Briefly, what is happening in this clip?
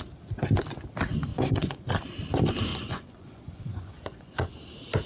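Brown slime squeezed and pressed by fingers to force the air bubbles out, giving a crunchy crackle of irregular sharp pops and clicks.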